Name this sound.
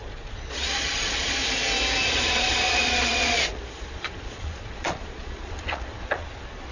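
power drill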